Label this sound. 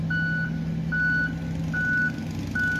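reversing alarm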